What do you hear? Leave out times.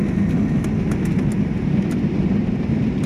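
Cessna 172's piston engine and propeller running, a steady low drone heard from inside the cabin as the plane rolls along the runway after landing. Faint high ticks sound now and then over it.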